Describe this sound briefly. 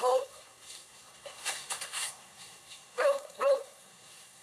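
A dog barking, short barks coming repeatedly, several of them in quick pairs.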